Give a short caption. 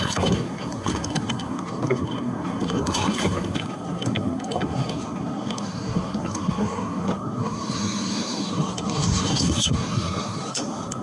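Fishing kayak on the water.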